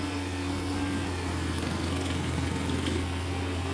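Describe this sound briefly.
Heavy diesel engine of a loaded Hino cargo truck running low and steady at slow speed, growing steadily louder as the truck comes close.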